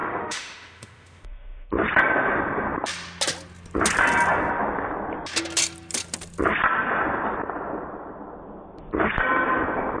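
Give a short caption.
Air-rifle pellets striking steel knockdown silhouette targets and aluminium soda cans, about five hits.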